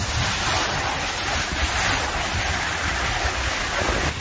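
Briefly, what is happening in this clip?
Wind buffeting the microphone outdoors on a ski slope.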